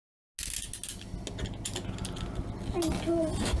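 Hands handling a cardboard box: a quick run of sharp clicks and taps about half a second in, then scattered faint clicks.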